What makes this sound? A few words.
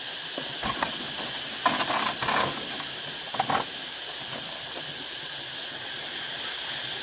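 door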